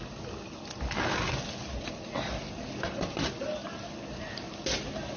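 Butter for a sauce sizzling softly in a pot, with about four sharp clinks of a utensil against the pot.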